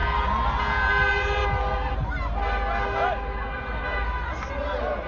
Luz Ardiden. Tour de France caravan
The Tour caravan. An advertising and promotional vehicle cavalcade that precedes the racing cyclists approx one hour before the actual race passes by
Sassis, France, 14 July 2011, 14:41